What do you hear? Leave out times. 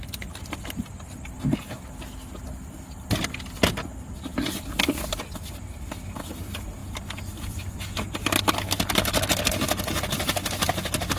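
Crinkling and rustling of a paper sandwich wrapper with scattered soft clicks as the sandwich is handled and eaten.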